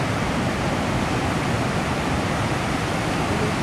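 Floodwater pouring through the open gates of a dam spillway and churning below: a loud, steady rush of water.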